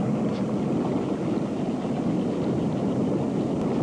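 Steady wind rushing over the microphone on an open boat, a constant rough noise without any engine tone.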